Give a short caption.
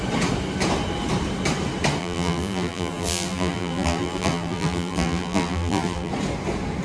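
A rail vehicle running on its tracks.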